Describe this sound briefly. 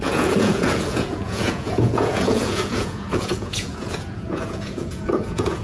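A cardboard box being cut open and unpacked by hand.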